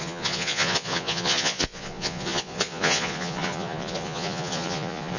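Foil and plastic food packaging crinkling as hands handle and unwrap it, a quick run of sharp crackles with a louder rustle near the end.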